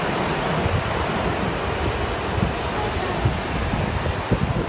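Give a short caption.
Ocean surf washing over shallow sand, an even rushing noise.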